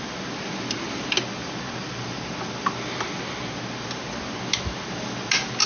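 Dual 1257 belt-drive turntable running with a record on the platter: a faint steady hum with a handful of light, irregular clicks, the loudest a quick double click about five and a half seconds in.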